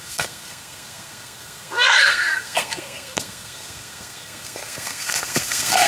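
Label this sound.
yell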